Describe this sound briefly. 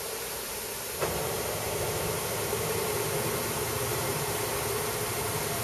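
Automated wet bench cleaning station running.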